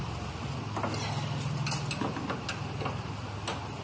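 A metal wrench clicking and ticking against the camber top-mount's threaded top ring as it is tightened: a few light, irregular clicks over a steady low hum.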